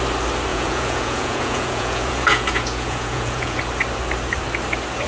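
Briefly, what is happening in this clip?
Steady hum and hiss of the fish room's pumps and aerated water.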